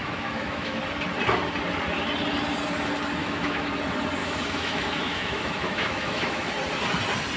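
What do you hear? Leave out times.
Komatsu PC200 hydraulic excavator's diesel engine running steadily under digging load, with short metallic clanks and knocks from the working bucket and boom scattered through.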